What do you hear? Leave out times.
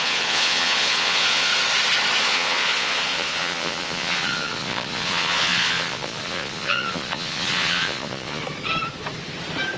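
A Glover steam logging locomotive blowing steam from its open cylinder cocks in a loud, steady hiss.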